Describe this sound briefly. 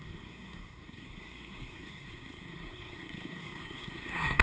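Dirt bike engines revving as they come up a trail.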